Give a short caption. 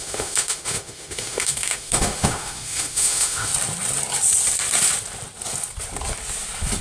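Parcel packaging being handled and opened.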